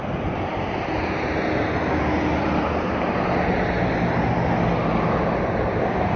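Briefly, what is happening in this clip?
Cars and a pickup truck passing on the road.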